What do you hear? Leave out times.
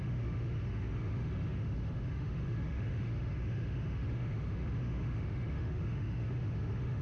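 Steady road, wind and engine noise inside a Hyundai Accent's cabin, cruising at about 150 km/h: a constant low rumble with a hiss above it.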